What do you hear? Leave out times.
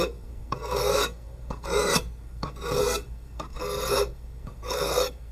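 Bar-shaped sharpening stone rubbed back and forth along the wet blade of a new rubber-tapping knife, shaping and honing its edge.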